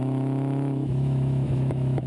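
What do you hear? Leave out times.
Subaru Legacy B4 RSK's twin-turbo 2.0-litre boxer engine through a straight exhaust pipe with a single rear muffler, accelerating hard and revving, its pitch climbing several times as it pulls through the gears. Much of it is heard from a camera mounted on the moving car, with steady wind and road noise under the exhaust, and the sound changes abruptly at cuts between shots.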